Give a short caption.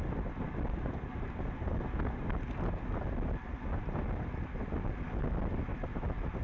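Heavy wind buffeting on the microphone of a camera mounted on a moving road bicycle, a steady low rumble.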